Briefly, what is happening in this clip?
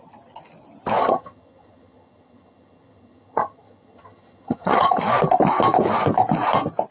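A hand balloon pump inflating a long modelling balloon.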